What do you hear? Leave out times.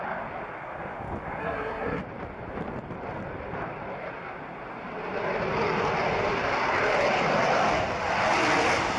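Boeing F/A-18F Super Hornet's two General Electric F414 turbofans, heard from the ground as the jet flies a display pass.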